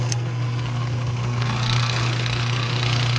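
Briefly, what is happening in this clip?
Delta lathe running with a steady motor hum while a hand-held tool scrapes the spinning wooden file-handle blank.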